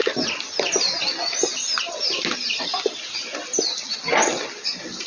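Birds chirping: many short, high chirps, several falling in pitch, around a farmyard with chickens. Scattered soft footsteps on a dirt yard underneath.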